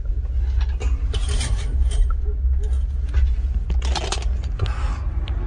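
A few soft clicks and rustles of a phone camera being handled and moved, the strongest cluster about three and a half seconds in, over a steady low hum.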